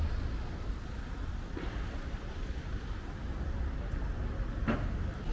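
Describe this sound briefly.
City street traffic: a steady rumble of passing vehicles.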